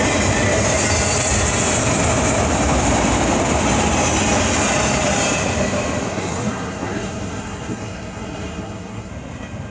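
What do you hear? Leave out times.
Freight train of autorack cars rolling past, steel wheels running on the rails.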